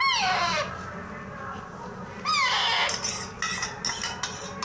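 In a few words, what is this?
parrot chick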